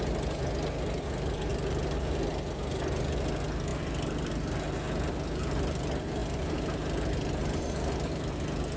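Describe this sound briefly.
A light aircraft's engine and propeller running steadily at low power while the plane taxis.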